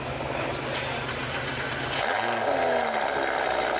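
Sports car engine starting about two seconds in: it catches with a quick rise and fall in pitch, then settles into a steady idle through its quad exhaust. A steady low engine drone runs before it.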